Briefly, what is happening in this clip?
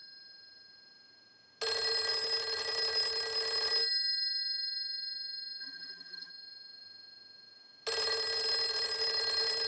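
Western Electric 302 telephone's bell ringer ringing in on a ring cycle sent from a test analyzer.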